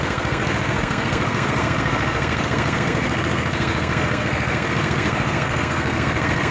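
Engine on a small fishing boat running steadily, with a fast, even pulse.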